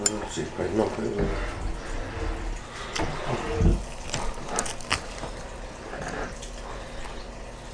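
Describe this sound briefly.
Spoons clinking and scraping against bowls during a meal at a table.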